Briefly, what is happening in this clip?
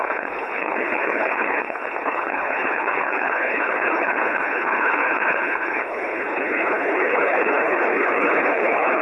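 Shortwave radio static and hiss from a WebSDR receiver set to a narrow, roughly 2.5 kHz voice passband.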